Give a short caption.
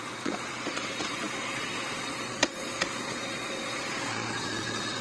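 Shark AeroPro hand-vac motor running steadily inside a Bissell PowerGroom Pet upright body, where it sits unsealed, giving only modest suction: a steady hiss with a hum and a high whine.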